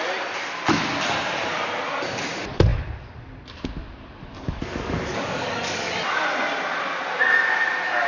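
A 5 lb hex dumbbell dropped onto a smartphone lying on a rubber gym mat, landing with a single heavy thud about two and a half seconds in, after a lighter knock.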